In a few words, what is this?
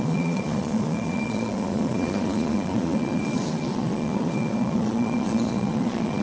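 CNC router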